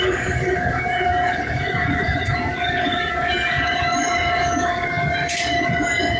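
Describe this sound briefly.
Combine harvester running while cutting soybeans, heard from inside the cab: a steady whine of several held tones over a rumbling base.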